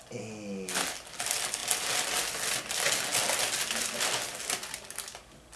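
Plastic packaging crinkling and rustling in the hands as a garment in a plastic bag is pulled from a mailer, dense and irregular for several seconds after a short voiced sound about half a second in.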